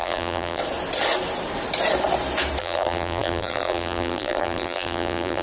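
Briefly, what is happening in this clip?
Metal spatula scraping and stirring onions and paste frying in oil in an earthenware pot, with a light sizzle.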